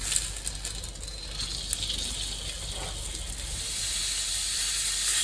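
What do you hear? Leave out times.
Sausages sizzling in a stainless steel sierra cup lid used as a frying pan.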